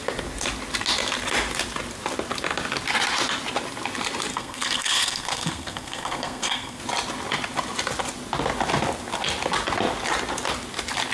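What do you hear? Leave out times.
Crinkling and rustling of foil-wrapped trading card packs and cardboard box parts being handled, with irregular sharp clicks and taps.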